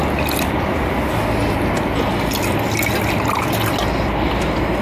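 Liquid trickling and dripping while camp coffee is made over the embers of a campfire; the sound cuts off abruptly near the end.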